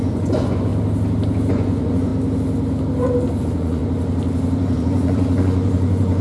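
Narrowboat's inboard diesel engine running steadily at slow cruising speed: a low, even engine note with a fast, regular beat.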